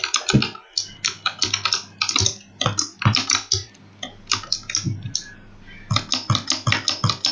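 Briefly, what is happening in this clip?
Razer Huntsman Mini optical-switch keyboard clacking under rapid gaming keypresses. The keystrokes come in irregular flurries broken by brief pauses.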